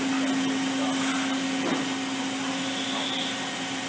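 Makino A77 CNC horizontal machining center running with its spindle turning during a spindle speed test: a steady mechanical hum with a strong, constant-pitched tone.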